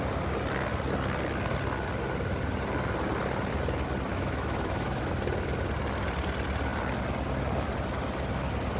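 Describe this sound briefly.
AS350-type single-engine turbine helicopter running on the ground with its main rotor turning: a steady low rotor beat under a thin high turbine whine.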